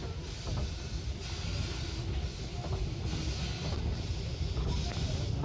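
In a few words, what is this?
steam locomotive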